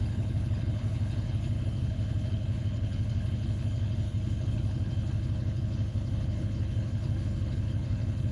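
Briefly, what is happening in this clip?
1980 Ford F350 dump truck with its gas 400 cubic-inch V8 idling steadily while the electric-hydraulic pump raises the dump bed, a thin whine over the engine.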